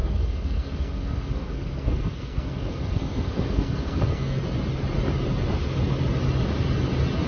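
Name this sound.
UTV engine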